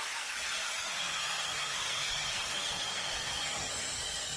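Power ice auger boring a hole through lake ice: a loud, steady whirring with a faint high whine.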